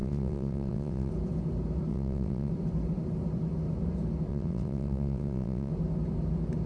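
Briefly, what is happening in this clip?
Cabin sound of an Airbus A321-211's CFM56-5B engines running steadily at low taxi thrust: an even low rumble with a constant hum, and a few faint ticks.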